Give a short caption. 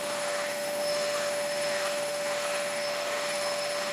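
Vacuum cleaner running steadily with a constant whine from its motor, its brush nozzle being drawn over a cat's fur.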